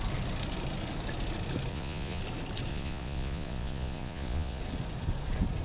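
City street ambience: a steady rumble of traffic, with faint scattered ticks over it.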